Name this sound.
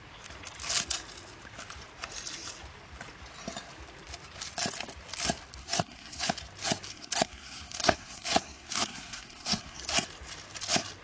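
mortar and pestle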